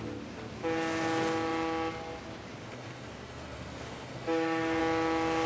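Ship horns sounding two blasts, each a little over a second long, several steady notes sounding together. A rush of water rises near the end.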